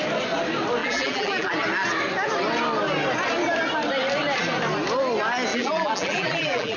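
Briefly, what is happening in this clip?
Many voices talking at once in a busy room: steady overlapping chatter with no single speaker standing out.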